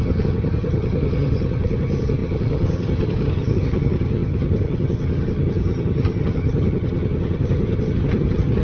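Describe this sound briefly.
Side-by-side UTV engine running steadily while driving a dirt trail, with scattered rattles and knocks from the machine.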